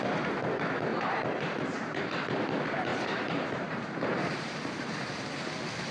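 Heavy battle ropes slapping a rubber gym floor in a steady rhythm, about two to three slaps a second, getting fainter about four seconds in and blending into a rushing noise.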